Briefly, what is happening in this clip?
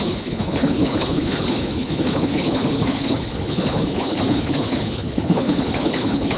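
Electric commuter train running past the platform at speed, its wheels clattering over rail joints with a steady high-pitched squeal.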